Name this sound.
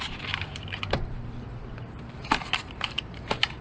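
cordless drill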